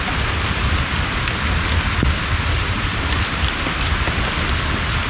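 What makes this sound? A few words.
rain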